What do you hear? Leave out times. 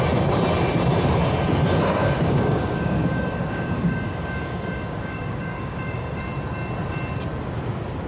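Metrolink light-rail train passing through the grade crossing.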